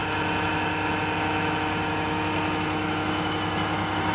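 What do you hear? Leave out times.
Engine of a truck-mounted core drilling rig running steadily, a constant hum with steady whining tones, as it powers the rig's hydraulics while the drill mast is raised.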